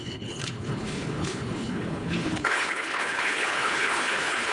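Audience applauding, with several camera shutter clicks and a low murmur in the first part. About two and a half seconds in, the sound switches abruptly to louder, even clapping.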